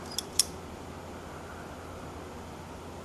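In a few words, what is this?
pliers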